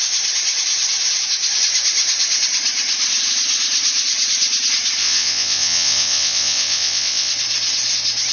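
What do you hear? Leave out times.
Coucal nestlings begging at the nest.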